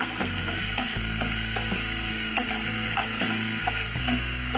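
Wooden spatula scraping and clicking against a non-stick kadai as prawns are stirred while frying in oil, over a steady low hum.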